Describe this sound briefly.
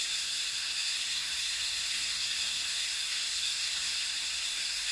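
Water pouring in thin streams down a fountain wall and splashing onto the pavement: a steady, even hiss.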